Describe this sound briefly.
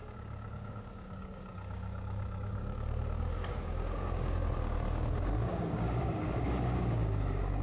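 Tractor diesel engine pulling an 11-tine heavy-duty duck-foot cultivator through the soil.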